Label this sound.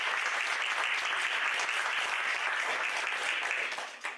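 applause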